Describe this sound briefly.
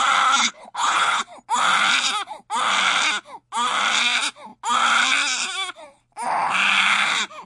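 Baby crying hard.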